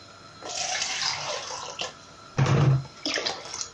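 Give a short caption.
Water poured from a glass into a pot of yogurt and gram-flour kadhi mixture.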